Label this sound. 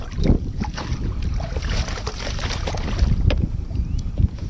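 fish splashing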